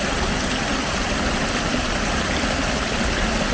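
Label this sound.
running water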